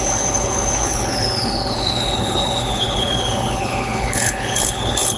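Micrometer anvils rubbing on a turned steel shaft: a thin metallic squeal that slowly wavers up and down in pitch, with a few short scrapes near the end. Under it runs the lathe's steady machine hum.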